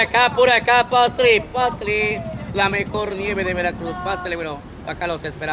Guero-Guero Icecream - Ice-Cream Seller Screaming (Veracruz)
German is announcing the ice-cream Guero-Guero in front of the shop.
4 November 2017, 19:00